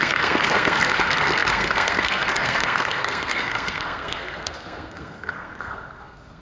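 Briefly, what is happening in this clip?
Audience applauding.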